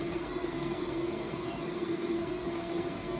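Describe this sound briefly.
Steady mid-pitched electrical hum from an RF microneedling machine.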